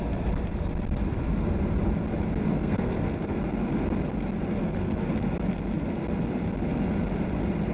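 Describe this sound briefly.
Steady jet airliner cabin noise: a continuous low rumble of the engines and airflow heard from inside the passenger cabin.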